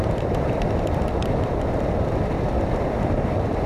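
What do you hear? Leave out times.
Steady rush of wind and road noise from a motorcycle cruising at highway speed.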